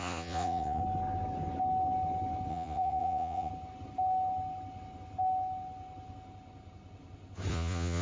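Warning chime of a 2018 Chevrolet Silverado 2500 HD dinging five times about a second apart, then about seven and a half seconds in its Duramax 6.6-litre V8 turbodiesel starts and settles into a steady idle.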